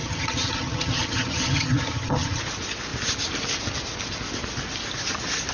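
Hands rubbing and smoothing thin tissue paper pressed onto a painted gelli printing plate, a soft run of brushing, scraping strokes as the paper picks up the paint. One sharp knock about two seconds in.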